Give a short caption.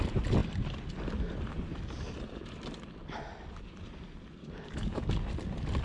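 Mountain bike riding down a rocky dirt trail: tyres rumbling over dirt and stones, with frequent sharp clattering knocks from the bike.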